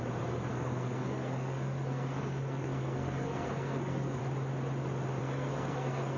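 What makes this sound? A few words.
airplane engine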